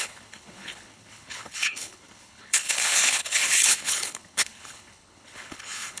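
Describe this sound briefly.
Snow shovel digging into packed snow.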